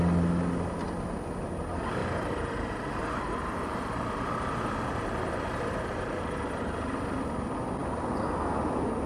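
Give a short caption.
Riding noise on a Honda CBF125.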